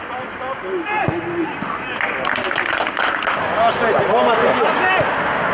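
Players' voices calling and shouting across an open football pitch, with a short burst of about a dozen hand claps a little over one and a half seconds in.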